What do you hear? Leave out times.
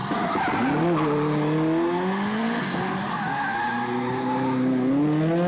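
A car drifting: its engine revs hard, rising and falling again and again, over tyre squeal and skidding.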